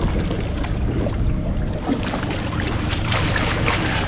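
Water splashing as a small hooked mahi mahi thrashes beside the boat and is scooped into a landing net, stronger near the end, over the steady low hum of the boat's idling outboard.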